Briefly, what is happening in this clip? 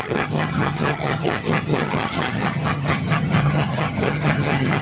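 Stone crusher grinding rock.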